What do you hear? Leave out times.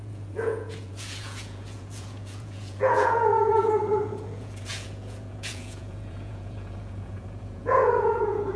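American bully dog whining in drawn-out calls that fall in pitch.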